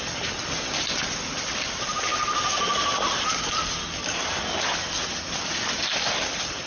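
Forest insects keep up a steady high-pitched drone. A little over one and a half seconds in, a bird gives a short trill of rapid, even notes, and footsteps rustle and crunch in the leaf litter.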